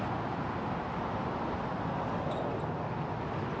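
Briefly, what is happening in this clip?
Road traffic noise in city street ambience: a steady rush of passing cars with no clear tones. Its level and colour change abruptly several times.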